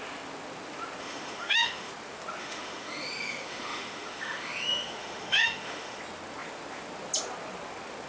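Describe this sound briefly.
Birds calling.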